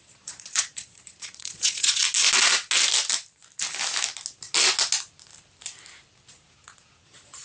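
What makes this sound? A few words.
wrapping paper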